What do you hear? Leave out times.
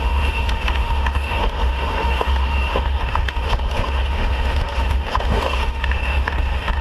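Mountain bike rolling over a rocky dirt trail, heard from a camera worn by the rider. Wind and rolling noise on the microphone make a constant low rumble.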